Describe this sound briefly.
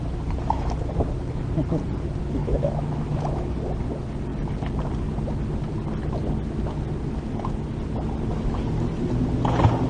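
Water lapping and gurgling against a bass boat's hull over a low steady hum, with small knocks and clicks from handling on the deck.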